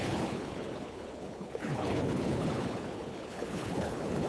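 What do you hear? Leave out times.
Wind buffeting the microphone over a choppy sea.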